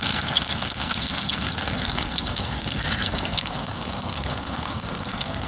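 Food frying in a hot pan: a steady sizzle thick with tiny pops and crackles, which stops abruptly near the end.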